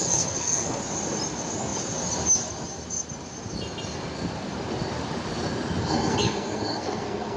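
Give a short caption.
Two-car Alexandria Raml tram passing close by along street-running track, wheels clattering on the rails.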